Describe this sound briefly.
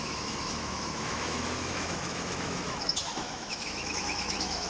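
On-board sound of a go-kart running at speed, its motor note wavering up and down with speed.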